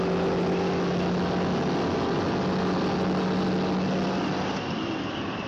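GMC Sierra's 5.3-litre LS V8 pulling hard at steady high revs, heard loud from inside the cab. About four and a half seconds in it eases off and the sound drops.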